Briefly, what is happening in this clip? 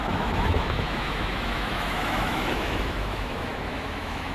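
Cars driving past on an asphalt street, their tyre and engine noise swelling as each goes by.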